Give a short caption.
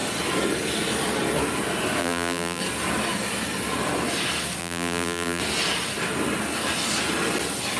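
Oxy-acetylene torch flame hissing steadily against sheet steel, with a few short crackles.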